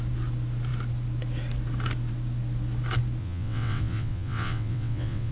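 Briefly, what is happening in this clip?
Corded drill's electric motor running steadily with its gearbox open, the re-seated gears turning and meshing: a low hum with scattered light clicks. It is the sound of a repaired drill working as it should, the gears back in place.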